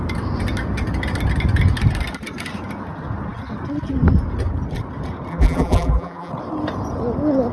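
Bicycle riding sounds picked up by a hand-held phone: rumbling wind on the microphone and tyres on pavement, with frequent small clicks and rattles from the bike and the phone being handled.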